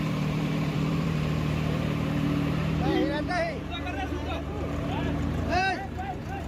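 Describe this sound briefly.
Diesel tractor engines running at steady high revs under load during a tug-of-war, a constant hum that holds for most of the time.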